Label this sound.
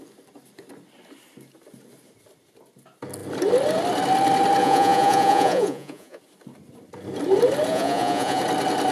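sewing machine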